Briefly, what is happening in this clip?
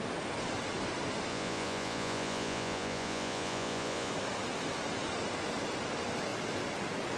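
Rushing river water: a steady, even rush that does not change.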